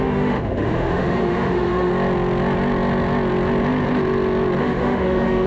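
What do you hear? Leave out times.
Trophy Truck's V8 engine running hard at speed off-road, its note dipping and climbing again several times with lifts and shifts, over the rumble of tyres on dirt.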